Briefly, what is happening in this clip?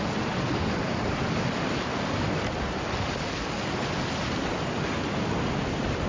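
Steady rushing and splashing of whitewater rapids around a kayak, heard close up from an action camera.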